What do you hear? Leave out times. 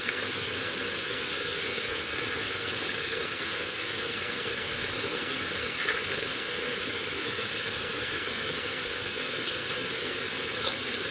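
Aerosol spray-paint can hissing steadily as paint is sprayed onto wooden desk cross braces.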